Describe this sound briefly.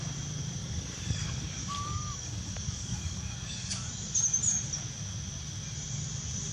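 Outdoor ambience: a few short bird chirps.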